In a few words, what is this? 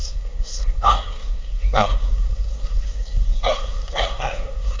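dog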